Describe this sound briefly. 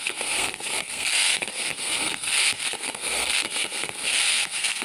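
Aerial fireworks display going off.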